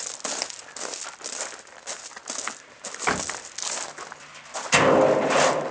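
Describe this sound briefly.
Black steel oil drum being rolled on its rim and walked across gravel, with steady crunching and scraping.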